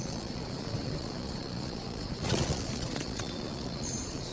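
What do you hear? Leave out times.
Western parotia's wings whirring and rustling in three short bursts.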